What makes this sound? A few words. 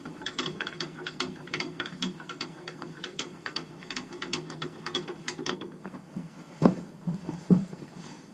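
adjustment screw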